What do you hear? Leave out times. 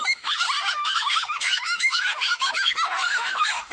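Several dogs barking and yapping without pause at a monitor lizard they have cornered, their high, rapid barks overlapping.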